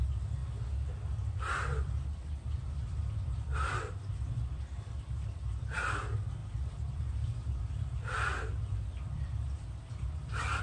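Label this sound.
breathing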